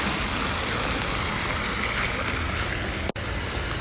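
Steady splashing of water pouring from a raised spa's spillways into a swimming pool, broken off by an abrupt cut a little after three seconds.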